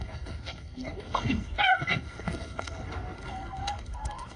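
A dog barking once, loud and sharp, about two seconds in, followed by quieter drawn-out whining calls.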